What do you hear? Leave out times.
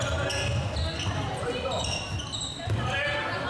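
Floorball match play in a large echoing sports hall: players' shouted calls and voices throughout, with scattered sharp knocks of sticks and the plastic ball.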